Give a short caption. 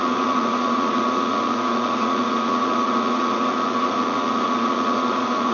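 Round column milling machine running steadily, its motor and spindle turning the homemade fly cutter with an even hum and a higher whine.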